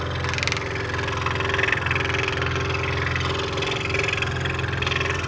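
Scroll saw running with a fine blade cutting 1/4" birch plywood: a steady motor hum with a rasping cut noise above it.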